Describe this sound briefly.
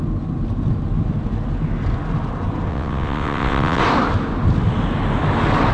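Low rumble of wind on a fur-covered microphone and bicycle tyres rolling on tarmac while riding.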